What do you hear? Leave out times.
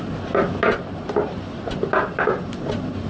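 Metal burner parts (steel tubes, small metal cups and brass nuts) being picked up, slotted into a steel plate and set down on a wooden bench: irregular clinks and knocks throughout.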